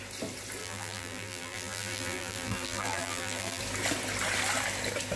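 Water splashing and pouring from a small clay toy pot back into a plastic bucket of water, growing louder from about two seconds in and loudest near the end.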